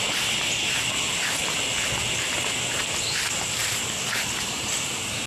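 Footsteps across a grass lawn against a steady high-pitched insect drone, with a loud knock near the end.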